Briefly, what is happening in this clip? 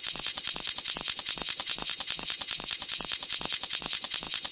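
A fidget toy clicking rapidly: a fast, even stream of sharp, high-pitched clicks with no pause or change.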